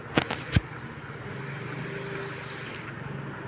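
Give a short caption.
Cast net thrown over floodwater.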